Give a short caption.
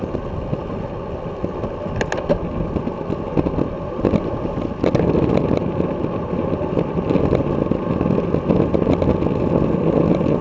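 Wind buffeting the microphone of a bicycle-mounted action camera while riding at race speed, with tyre and road noise and frequent short knocks and rattles as the bike goes over the pavement.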